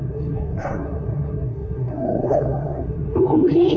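A young puppy whimpering briefly, a short bending cry around the middle, over a steady low hum. A woman's voice starts near the end.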